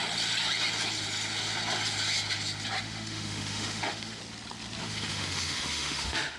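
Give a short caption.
A heavy diesel engine runs steadily while a load of broken rock and earth slides out of a raised dump-truck tipper body with a continuous rushing hiss. Now and then a rock knocks against the pile.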